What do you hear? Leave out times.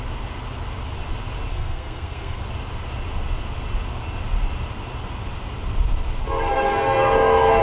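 An approaching Norfolk Southern freight train.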